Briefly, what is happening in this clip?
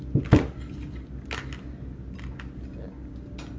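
A toddler's spoon clinking and scraping in a metal-lined suction bowl while she eats: a scatter of sharp, irregular clinks.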